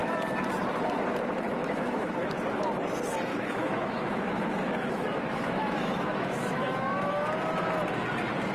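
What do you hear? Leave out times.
A formation of Chinook tandem-rotor helicopters passing overhead together, making a dense, steady rotor and engine drone. Voices are heard over it.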